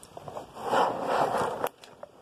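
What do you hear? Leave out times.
Taped cardboard box being cut and torn open: several rasping, zipper-like strokes of packing tape and cardboard.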